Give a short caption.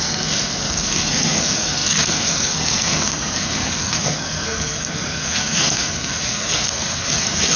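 Sirloin steak sizzling on a rotisserie spit over open grill flames: a steady sizzling hiss with frequent crackles and pops.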